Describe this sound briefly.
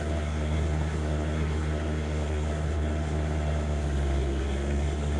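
John Deere 450J crawler dozer's diesel engine running steadily while the dozer pushes dirt with its blade, heard from the operator's seat on the machine.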